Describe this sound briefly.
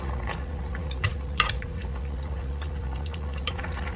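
Pot of noodle soup simmering on an induction hob over a steady hum.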